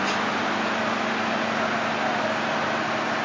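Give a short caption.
MAN gas engines of a biogas combined heat and power unit running at constant speed, heard from the plant's control room as a steady drone with a constant low hum.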